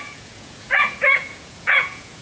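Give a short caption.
A dog barking: seven short barks, spaced unevenly.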